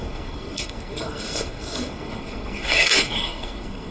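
Close-up eating sounds from a person chewing momo dumplings: faint wet clicks and soft mouth noises, with one short, loud, sharp mouth or handling sound about three seconds in.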